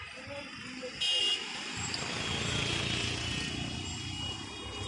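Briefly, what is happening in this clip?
Road traffic at a busy intersection: engines and tyres of passing cars.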